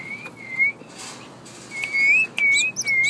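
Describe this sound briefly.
Oriental magpie-robin calling: a long run of short whistled notes, some wavering and some sliding sharply up or down, in quick bursts with brief pauses.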